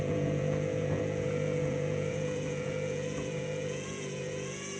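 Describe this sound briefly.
Candy front-loading washing machine's drum turning wet laundry and water, the motor humming steadily.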